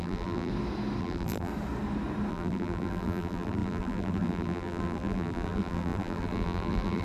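Deutsche Bahn ICE high-speed train rolling slowly into the station, a steady electric hum with a single click about one and a half seconds in and faint high whines in the later part.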